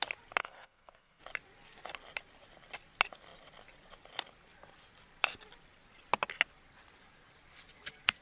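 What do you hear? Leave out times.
Stone pestle pounding chillies and garlic in a stone mortar.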